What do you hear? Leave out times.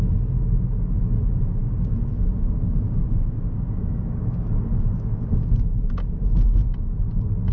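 Steady low rumble of a 2022 Mazda3 hatchback driving on city streets, heard from inside the cabin: tyre and road noise with its 2.0-litre SKYACTIV-G engine.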